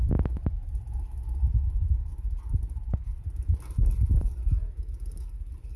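Handling noise on a handheld phone's microphone: a low rumble with irregular thumps and a few sharp clicks, loudest about four seconds in.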